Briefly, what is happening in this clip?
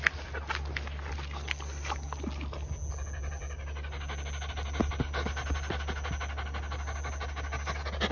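A dog panting, over a steady low hum.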